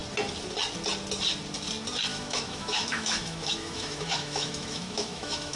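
Perforated metal spatula scraping and knocking against a kadhai as gond (edible gum) is stirred in hot ghee, with a frying sizzle underneath. The scrapes come irregularly, about two a second.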